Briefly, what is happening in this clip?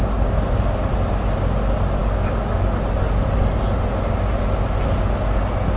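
Heavy diesel engine of a Liebherr LTM 1500-8.1 mobile crane running steadily, a low unbroken rumble with a faint steady whine above it and a few faint light clinks.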